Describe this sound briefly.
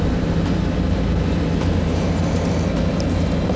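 A steady low hum with a few short clicks and snaps from hand tools as wire ends are stripped and blue butt connectors are crimped on.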